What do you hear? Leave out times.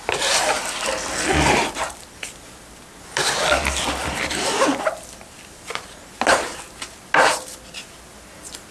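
Kitchen utensil working in a mixing bowl.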